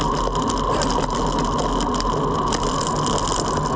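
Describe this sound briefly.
Trek Domane road bike riding along a paved road: steady noise from the tyres rolling on the asphalt and from the wind.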